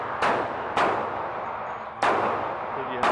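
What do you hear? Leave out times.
Taurus PT738 TCP .380 ACP pocket pistol firing Tula ammunition: about nine sharp shots at uneven intervals.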